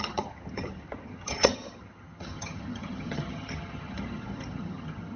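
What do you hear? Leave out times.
A 3/16-inch steel rod being handled and bent in a bench vise: a run of small metallic clicks and taps.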